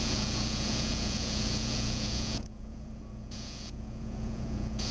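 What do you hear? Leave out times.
Rollback flatbed tow truck's engine running, driving the hydraulics as the aluminium bed is tilted and slid down toward the ground.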